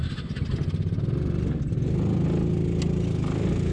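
Small 125cc mini jeep engine running, picking up about a second in and holding a steady higher speed, with one sharp knock about three seconds in.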